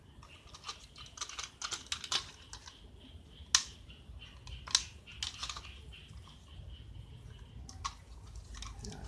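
Irregular light clicks and taps of hands handling a thin aluminium soda-can assembly, with two sharper knocks about four and five seconds in.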